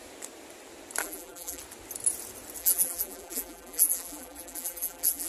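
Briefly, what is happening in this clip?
Light metallic jingling and clicking at irregular intervals, the sound of small metal objects jostling as someone walks, over a faint steady hiss.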